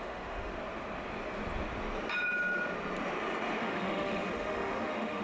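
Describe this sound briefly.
Alstom Citadis light-rail tram approaching and passing close by on street track, its running noise growing louder as it nears.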